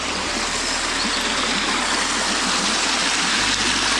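Small woodland stream rushing and splashing over rocks and a little cascade: a steady, even rush of running water.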